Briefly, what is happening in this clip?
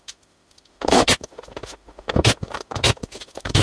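Cordless drill-driver backing screws out of a wall board in a series of short, sharp bursts, with metallic clinking.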